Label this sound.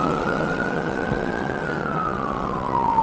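siren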